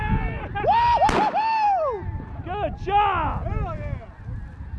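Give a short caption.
A large flock of snow geese calling overhead.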